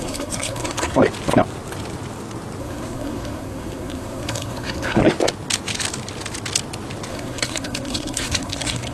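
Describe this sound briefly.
Masking tape being peeled off a painted welding helmet in short ripping bursts.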